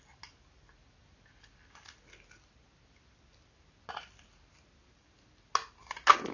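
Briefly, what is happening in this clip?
Small hinged plastic case of rubber loom bands being opened and handled: scattered light clicks and rustles.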